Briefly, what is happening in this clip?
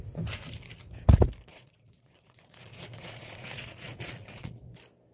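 A bag crinkling and rustling as it is handled.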